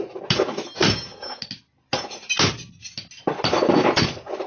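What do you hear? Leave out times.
Club hammer striking a steel shaft and pipe drift to drive a ball bearing onto a harvester tension-roller shaft.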